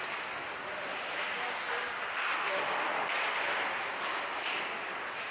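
Ice hockey practice sound in an indoor arena: steady scraping of skate blades on the ice, with sharp clacks of sticks and pucks about two, three and four and a half seconds in.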